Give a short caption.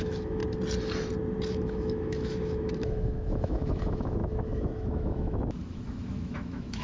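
Stiff cement mix being packed by hand around a sewer pipe: gritty scraping and crunching with scattered clicks over a steady hum.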